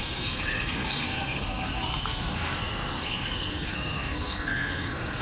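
Rainforest insects droning steadily at a high pitch, with a few faint short calls over the drone.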